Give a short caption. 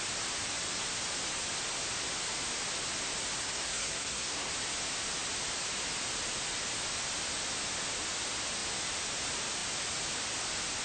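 Steady, loud hiss of static like white noise, even and unchanging, with no engine, tool or other sound standing out above it.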